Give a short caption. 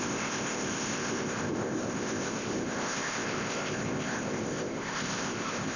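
Air ambulance helicopter, a twin-turbine BK 117, running on the ground with its rotors turning.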